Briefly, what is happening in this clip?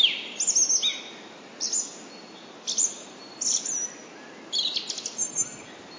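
Small birds chirping and singing.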